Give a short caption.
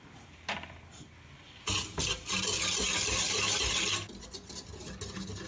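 Utensils and a measuring cup knocking and clinking against a stainless steel mixing bowl.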